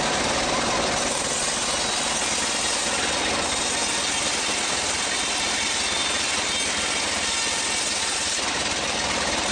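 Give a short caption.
Sawmill band saw cutting through a dry, long-felled kruing log.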